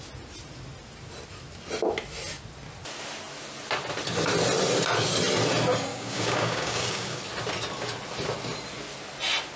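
Metal loaf tins clattering and scraping against a wire oven rack as baked loaves are lifted out. There is a sharp knock about two seconds in, a busy stretch of clatter in the middle, and one more knock near the end.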